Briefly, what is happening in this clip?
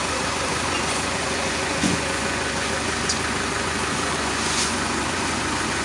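Flatbed tow truck's engine idling with a steady low hum.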